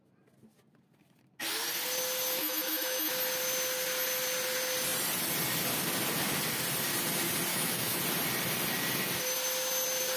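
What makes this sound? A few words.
power tool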